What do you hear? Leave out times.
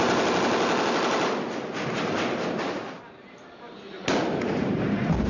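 Sustained small-arms gunfire: a dense run of rapid shots and automatic bursts.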